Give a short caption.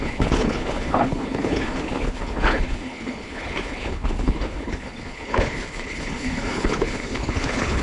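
Mountain bike riding fast down a rough, rocky dirt trail: the tyres rumble over the ground while the chain and frame rattle and knock over the bumps.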